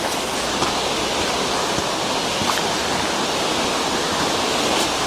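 River water rushing steadily, an even hiss of flowing water.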